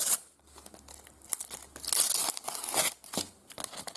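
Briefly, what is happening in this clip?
Thin paper Panini sticker pack being torn open.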